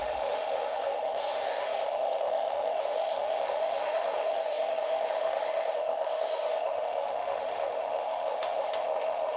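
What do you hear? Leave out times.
Huina 1569 RC bulldozer's electric track motors and gearboxes whining steadily as it drives and turns, with a couple of light clicks.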